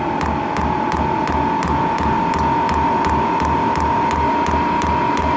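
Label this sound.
diesel heater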